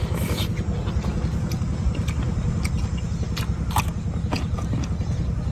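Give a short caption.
Eating sounds.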